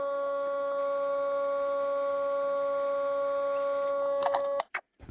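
Hot air rework gun blowing on a phone circuit board to melt the solder under a coil: a steady hum with a fixed whine. It cuts off suddenly shortly before the end, just after a couple of light clicks.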